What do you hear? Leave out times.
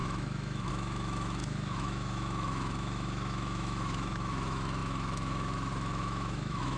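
Small engine running steadily under the hydraulic log loader crane as it lifts and swings a log, with a high whine that cuts out and returns again and again as the crane's functions are worked.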